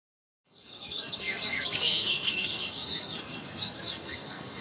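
Silence for about a second, then a fading-in chorus of small songbirds chirping and whistling over a faint outdoor background.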